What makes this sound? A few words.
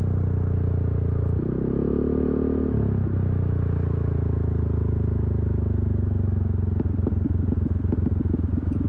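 scooter exhaust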